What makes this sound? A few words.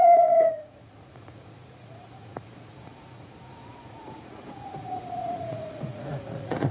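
gunshots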